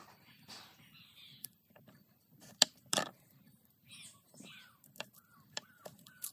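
Birds chirping and calling, with scattered sharp clicks and knocks; the loudest knock comes about two and a half seconds in, with another right after it.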